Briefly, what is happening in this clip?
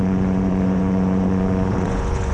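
Yamaha Phazer snowmobile engine turning a propeller through a reduction gearbox, heard from the cockpit in flight: a loud, steady drone with a strong low hum.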